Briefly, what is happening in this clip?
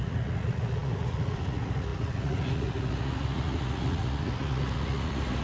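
Off-road vehicle engine idling steadily, a constant low-pitched running sound.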